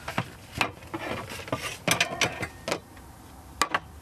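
Rummaging in a kitchen cabinet, with scattered knocks and clinks as a frying pan with a glass lid is lifted out. The sharpest knocks come just under a second in and near the end.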